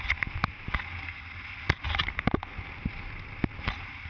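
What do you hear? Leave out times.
Wind rushing over and buffeting a microphone held out of a moving car's window: a steady low rumble with a dozen or so sharp pops and knocks from gusts and from the hand near the camera.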